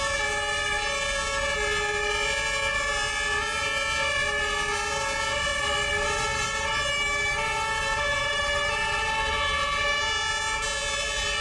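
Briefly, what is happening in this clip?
Several fire engines' sirens sounding at once, their tones overlapping into one continuous, unbroken wail, with the low rumble of the trucks' engines beneath.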